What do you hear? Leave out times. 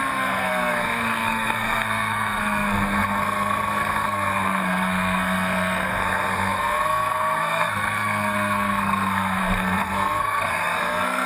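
Inline-four sportbike engine heard from the bike itself, its pitch climbing and falling again and again as the rider accelerates and backs off, with steady wind and road rush underneath.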